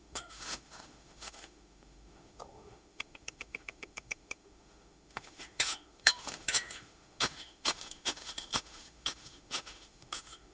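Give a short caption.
Rapid, irregular clinks and knocks of hard objects striking one another.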